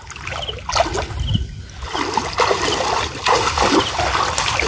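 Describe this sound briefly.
Legs wading through knee-deep floodwater.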